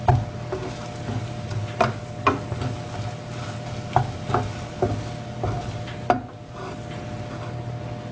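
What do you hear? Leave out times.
Spatula stirring scrambled eggs in a nonstick frying pan: irregular knocks and scrapes against the pan over a light sizzle of butter and egg cooking on low heat. A steady hum runs underneath.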